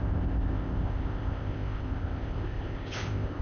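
Downtown street traffic: a steady low rumble of passing vehicles, with one short sharp hiss about two and a half seconds in.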